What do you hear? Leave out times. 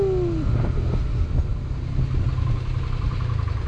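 Motorcycle engine and wind noise while riding, a steady low rumble.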